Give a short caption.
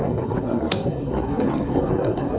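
Wind buffeting the microphone in a loud, steady rumble.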